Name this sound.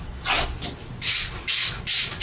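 scraping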